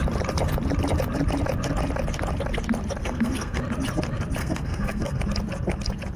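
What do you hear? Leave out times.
Puppy lapping liquid from a ceramic bowl: a run of quick, irregular wet laps.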